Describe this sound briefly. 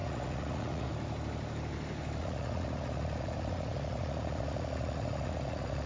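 Ford Dexter tractor's three-cylinder diesel engine running steadily at a low, even speed.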